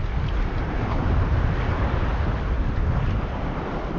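Wind rumbling on the microphone over the steady wash of shallow sea water.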